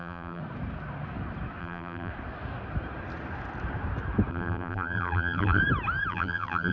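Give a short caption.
Police car sirens passing.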